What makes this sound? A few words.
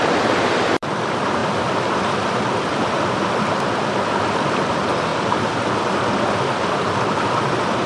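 stream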